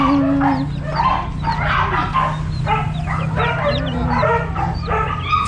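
Several dogs barking, yipping and whining at once, one call after another, over a steady low hum.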